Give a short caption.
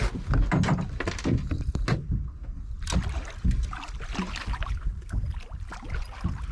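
Irregular knocks, clunks and rattles of handling inside a small open fishing boat, over a steady low rumble of water and wind.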